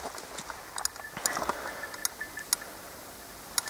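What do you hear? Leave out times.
Handling noise from a handheld camera.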